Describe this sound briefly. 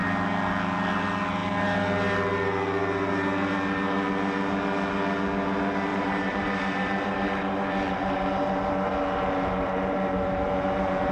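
Ultralight aircraft engines and propellers buzzing, more than one at a time, their pitch rising and falling with the throttle.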